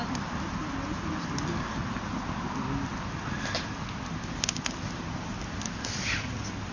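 Tinder bundle just lit from a bow-drill ember, burning with scattered sharp crackles and pops, a cluster of them about four and a half seconds in and more near the end.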